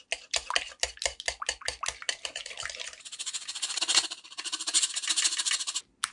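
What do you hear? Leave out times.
Wire whisk beating batter in a glass bowl.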